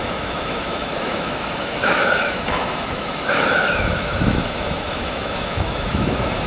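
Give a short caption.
C11 steam tank locomotive standing with steam up: a steady hiss.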